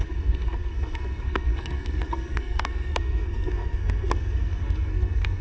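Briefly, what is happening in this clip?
Heavy rain and wind on an outdoor camera microphone: a loud low rumble with scattered ticks of raindrops striking the camera.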